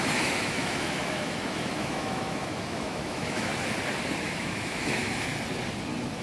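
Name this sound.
ocean waves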